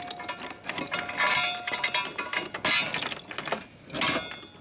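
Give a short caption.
Anchor chain running out through a Lewmar Tigres windlass and over the bow roller as the anchor is dropped.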